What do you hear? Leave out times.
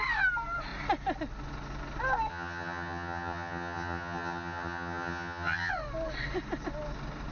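Steady hum of a car's engine and road noise inside the cabin. A few brief high-pitched squeals, each rising and falling, come now and then from a baby.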